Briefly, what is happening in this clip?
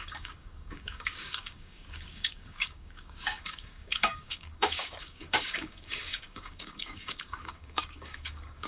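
People eating at a meal: chewing with irregular small clicks and crunches.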